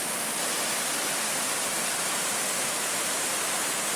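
Mountain burn pouring over rocks in a small waterfall and cascades: a steady rush of falling water.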